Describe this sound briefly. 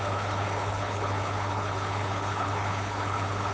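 A small liquid-circulation pump switches on: a steady low mains hum starts at once.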